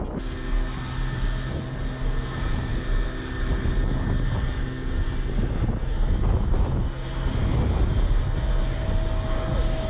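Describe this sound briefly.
Wind buffeting the microphone.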